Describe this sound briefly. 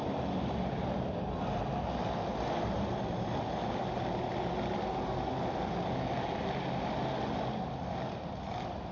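Monster truck engine running loud and fairly steady as the truck drives across the dirt track.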